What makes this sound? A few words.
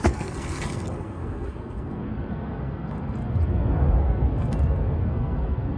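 fish splash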